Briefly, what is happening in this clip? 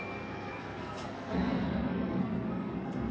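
Honeycomb paper machine running steadily with a thin whine.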